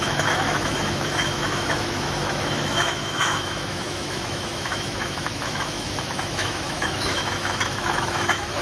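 Beer bottling line running: a steady machine hum and hiss with a faint high steady tone, and glass bottles clinking against each other as they ride the conveyor.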